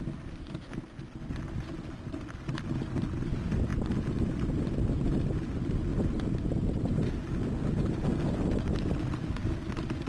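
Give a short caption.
Steady wind rumble on the microphone of a camera riding a mountain bike down a rough dirt trail, with frequent small clicks and rattles from the bike over the ground.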